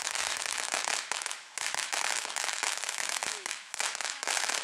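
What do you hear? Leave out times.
Ground fountain firework.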